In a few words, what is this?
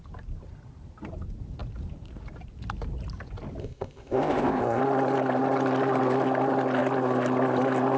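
boat motor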